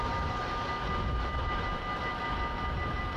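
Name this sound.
crossing bell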